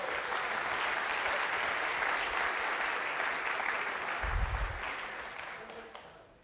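Audience applauding, swelling in at once and fading out over the last second or two. A short low thump sounds about four and a half seconds in.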